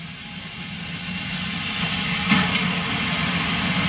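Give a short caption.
Large pot of mutton pieces cooking over a fire.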